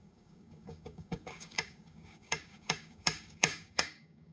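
Sharp metal clicks and taps, about a dozen, as valve lifters are handled and set into their bores in the cast-iron block of a 1942 Farmall H engine. They grow louder toward the end and stop shortly after three and a half seconds in.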